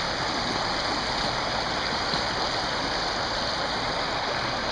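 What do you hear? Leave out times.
Stream water rushing over rocks in a steady, even rush that grows a little louder as it goes.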